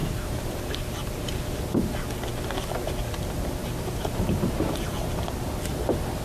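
Electrical tape being unwound and wrapped around a wiring harness's nylon loom: faint, scattered crackles and light ticks, with a few slightly louder clicks.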